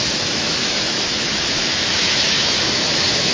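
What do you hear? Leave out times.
Hurricane wind rushing through leafy trees.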